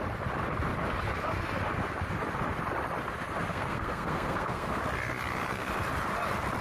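Wind buffeting the microphone of a moving motorbike, a steady rough rush with road and engine noise underneath.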